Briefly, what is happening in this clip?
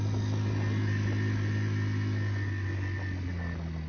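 Tohatsu 3.5 HP outboard motor running steadily at high throttle under way, with water rushing past the inflatable's hull.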